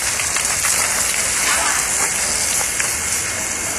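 Steady hissing background noise with no clear events, and a faint voice heard briefly about halfway through.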